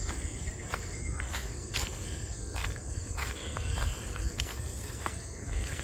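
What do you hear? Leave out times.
Footsteps on a gravel road at a steady walking pace, over a continuous high-pitched insect drone.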